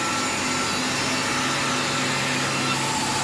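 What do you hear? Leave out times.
Wood-Mizer WM3500 industrial sawmill running steadily, a machine hum and hiss.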